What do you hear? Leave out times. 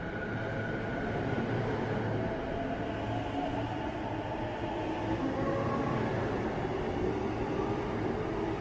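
E233-1000 series electric train pulling away from the platform and accelerating. Its Mitsubishi IGBT-VVVF inverter whines in steady tones and rising glides, and wheel and rail noise grows louder as the cars pass.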